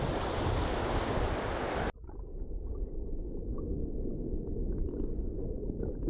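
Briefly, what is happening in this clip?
Sea surf and wind buffeting the microphone at the water's edge.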